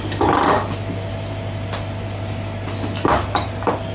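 A few light clinks and taps of kitchenware: one short clink about half a second in, then three quick taps a little after three seconds, over a faint steady hum.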